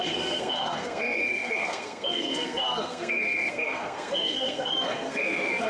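Mikoshi carriers chanting "wasshoi" in rhythm, with whistles blown to the beat. Each whistle call is a long note then a short one, about once a second, alternating between a higher and a lower whistle.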